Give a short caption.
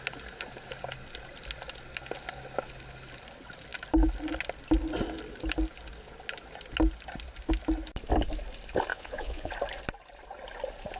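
Water sloshing and gurgling heard through an underwater camera on a speargun, over a low rumble, with irregular muffled knocks and thumps as the diver swims and handles the gun.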